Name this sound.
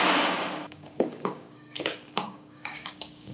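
mixer grinder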